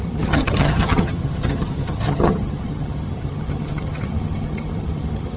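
Scratching and rustling of an eastern gray squirrel's claws as it scrambles up onto a concrete stand, over a low rumble. It lasts about two seconds and ends in a short sharp sound, then only a few faint ticks follow.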